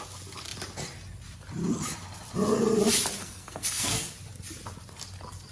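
A dog growling and snarling at a snake it is attacking, in short outbursts; the loudest and longest comes about two and a half seconds in.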